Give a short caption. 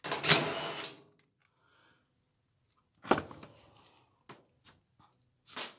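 Power drill-driver running in a series of short bursts, its pitch rising and falling within each, as hex screws are backed out of a clothes dryer's sheet-metal base. Small clicks and knocks of handling come between the bursts.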